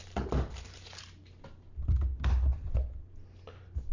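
A trading card being handled and put into a clear plastic card case: rustling plastic with three sharp clicks spaced about two seconds apart.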